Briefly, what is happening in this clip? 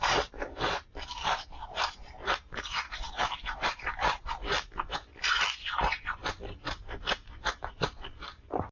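Close-miked biting and chewing of hard ice: rapid, dense crunches of ice breaking between the teeth, with short pauses between bites.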